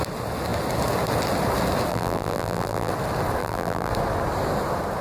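Steady low rumble and hiss of background noise, with one small click a little under half a second in.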